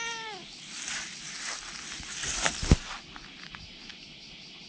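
A cat's single short meow that falls in pitch. Rustling follows, then one sharp thump about three seconds in, the loudest sound.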